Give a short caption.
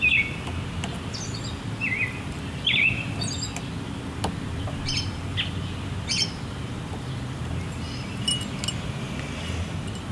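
Small birds chirping in a series of short, falling chirps, with a few sharp clicks from pliers working on a mower's fuel line.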